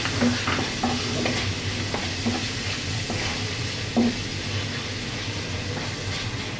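Sliced onions sizzling in hot oil in a frying pan, stirred with a wooden spatula that knocks and scrapes against the pan now and then, once more sharply about four seconds in.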